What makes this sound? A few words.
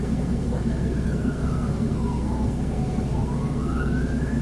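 siren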